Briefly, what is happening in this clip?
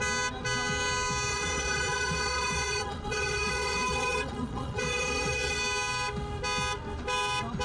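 Car horns honking in long, held blasts with brief breaks, the celebratory honking of a wedding convoy, with traffic noise underneath.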